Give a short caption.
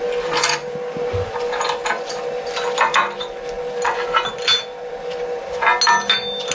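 Steel adjustable spanner clinking and knocking against the clamp nuts, clamps and steel plate on a milling machine table as the workpiece clamps are undone and reset, in many irregular sharp clinks. A steady hum runs underneath.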